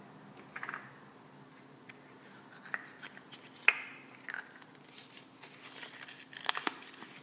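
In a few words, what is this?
plastic capsule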